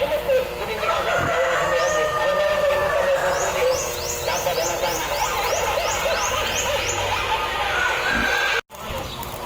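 Chickens clucking and calling, with a rooster crowing, and a small bird giving a run of quick, high rising chirps, about three a second, in the middle. The sound cuts out for a moment near the end.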